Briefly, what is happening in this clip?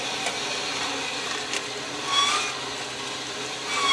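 Vehicle engine running steadily under load, pulling on the line strapped to a large boulder to haul it up out of a road washout.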